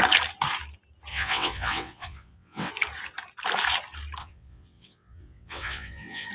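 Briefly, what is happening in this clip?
Hands sloshing and splashing muddy red-dirt water in a plastic tub.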